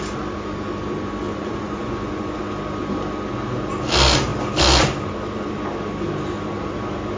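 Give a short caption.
Industrial overlock sewing machine humming steadily, with four short bursts of stitching.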